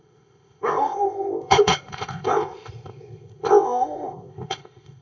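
A dog giving long, howling barks: two drawn-out calls a little under three seconds apart, with a short bark between them. A few sharp clicks fall between the first two calls.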